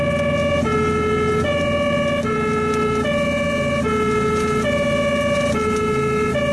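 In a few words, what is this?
fire engine siren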